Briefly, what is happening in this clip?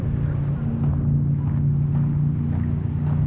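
A steady low engine hum with several held tones.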